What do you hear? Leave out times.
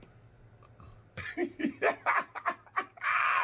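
A man laughing in quick bursts.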